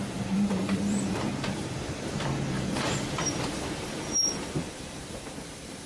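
Rebuilt Bulleid West Country 4-6-2 steam locomotive moving slowly away into the shed yard: a steady low hum with scattered clicks and knocks, a sharp metallic click about two and a half seconds in and a brief high squeak about a second later, growing quieter toward the end.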